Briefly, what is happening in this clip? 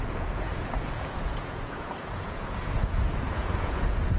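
Wind buffeting the microphone over the wash of sea water, with a few sharp clicks.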